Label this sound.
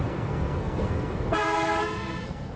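vehicle horn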